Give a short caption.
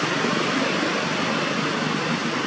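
Steady background road-traffic noise with no distinct single event.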